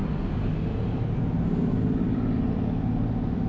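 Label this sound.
traffic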